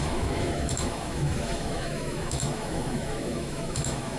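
Three faint, quick double clicks from a computer mouse or keys, about a second in, at two and a half seconds and near the end, over near-silent room tone.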